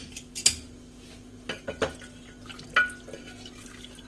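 Metal ladle knocking and scraping against the inside of an aluminium pressure cooker while the cooked macaroni is stirred: a handful of separate clanks, the loudest right at the start, one with a short metallic ring about three seconds in.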